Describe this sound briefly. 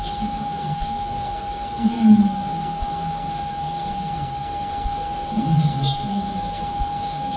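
A steady single-pitched tone, held unchanged, over faint low murmuring voices in the room.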